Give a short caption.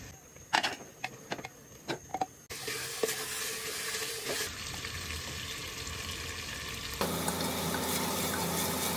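Meat curry sizzling in an open aluminium pressure cooker while it is stirred with a wooden spoon, with scattered clicks of the spoon against the pot. It opens with a few sharp clicks as the cooker's lid and pressure weight are handled, and the sizzling gets louder in steps.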